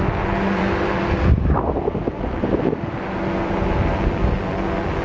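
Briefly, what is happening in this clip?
Wind buffeting the microphone of a camera carried through the air on a soaring paraglider, a constant loud rush with gusty swells.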